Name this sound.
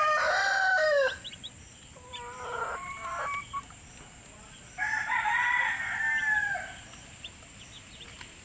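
rooster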